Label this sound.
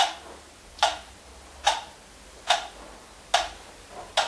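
ticking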